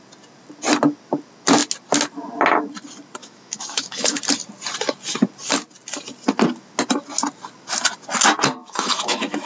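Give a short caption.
Cellophane shrink wrap on a cardboard hobby box of trading cards being slit with a hobby knife and peeled off, crinkling and crackling in irregular bursts, with the box and the tin inside it handled on a wooden desk.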